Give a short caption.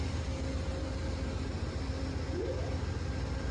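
Amtrak P42DC diesel locomotive's 16-cylinder GE engine running loud and steady close by, with a deep rumble.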